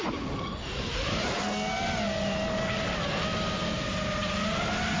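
FPV quadcopter's electric motors and propellers whining, heard from the onboard camera. The pitch dives sharply as the throttle is chopped at the very start, climbs back over about a second, then holds with small rises and falls as the throttle is worked.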